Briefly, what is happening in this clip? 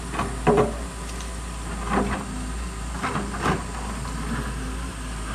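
Doosan DX140W wheeled excavator's diesel engine running steadily while its bucket digs into a rocky hillside.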